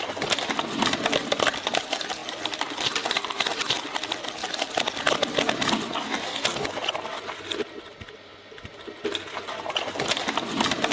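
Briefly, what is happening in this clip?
Twin-shaft shredder's rotating metal cutters chewing through a giant gel-filled glitter stress ball.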